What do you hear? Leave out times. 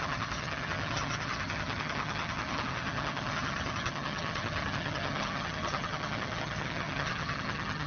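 Yanmar single-cylinder diesel engine on a Quick G1000 two-wheel hand tractor running steadily under load as it pulls a plough through flooded rice-paddy mud.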